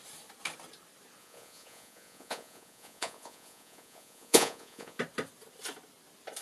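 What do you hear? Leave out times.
Paper and craft tools being handled on a tabletop: scattered taps, clicks and rustles.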